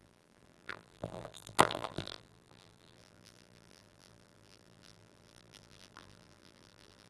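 Small rusty metal brake parts clicking and scraping as gloved hands pull the pivot bolt, spacer and washers of a caliper brake apart: a short cluster of clicks and rustling about a second in, with one sharp click the loudest, then faint ticks of handling.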